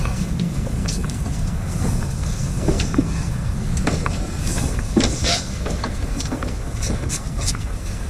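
Wind buffeting the microphone on an open boat deck, a steady low rumble, with scattered light clicks and knocks.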